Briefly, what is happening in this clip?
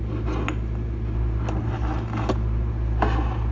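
A few light clicks and rustles over a steady low hum.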